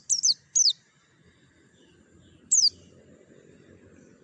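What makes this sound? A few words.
white-eye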